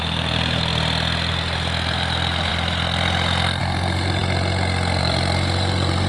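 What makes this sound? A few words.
tractor engine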